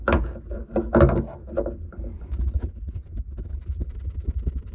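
Hands handling and threading a black plastic nut onto a threaded plastic through-hull fitting: rubbing and scraping about a second in, then a long run of small rapid clicks.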